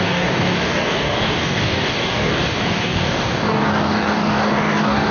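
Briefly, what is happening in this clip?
Outdoor city ambience: a steady hum of street traffic with a faint constant drone.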